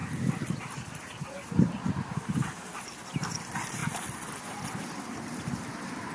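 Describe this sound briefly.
Labrador retrievers whining and yelping in short, irregular bursts, excited at a game of fetch.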